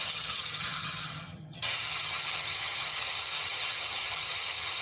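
Bull BL504 4-inch mini cordless chainsaw with a brushed motor running unloaded, chain spinning with a steady high whine; it cuts out briefly about one and a half seconds in and starts again.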